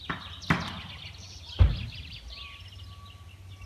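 Three sudden dull thumps in the first two seconds, the last the loudest and deepest, over faint, rapid high bird chirping.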